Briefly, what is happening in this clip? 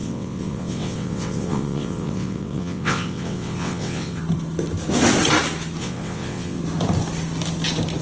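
Kittens playing on a wooden floor: scattered soft thumps, paw patter and clattering of small plastic cat toys, over a steady low hum.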